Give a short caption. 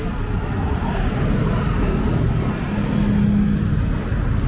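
Motor vehicle traffic running close by, a steady engine rumble.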